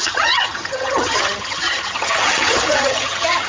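Legs wading through knee-deep muddy stream water, splashing with each stride.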